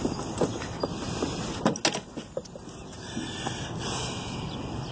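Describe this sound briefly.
Pliers and wire connectors handled at a refrigerator's control board: irregular clicks and taps.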